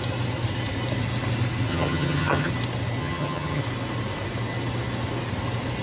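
Onions and garlic sizzling in melted butter in a frying pan, over the steady hum of an over-the-range microwave's vent fan. One sharp tap comes a little under two and a half seconds in.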